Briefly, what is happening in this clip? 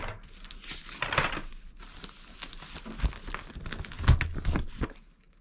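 Irregular crinkling and rustling of something being handled, with scattered light clicks and knocks.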